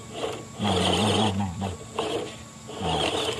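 Electric motor and gearbox of an RC scale crawler running in two bursts, about half a second in and near the end, with a low wavering whine over a high hiss.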